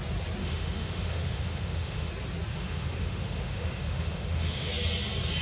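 Forest insects buzzing and chirping high up, with a short high chirp repeating about once a second over a steady low rumble; the buzzing grows louder about three-quarters of the way through.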